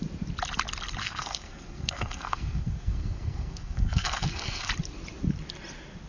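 Shallow water sloshing and splashing in three short bursts as a hand swishes a found spark plug through it to rinse it, over a low steady rumble.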